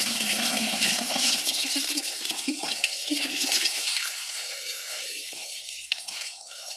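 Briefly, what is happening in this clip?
Water poured from a plastic bucket into the centrifugal pump of a diesel irrigation pump set, priming the pump before the engine is started.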